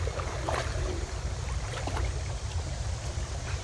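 Shallow creek trickling over a stony bed, with a few small splashes as a husky wades in it, under a steady low rumble.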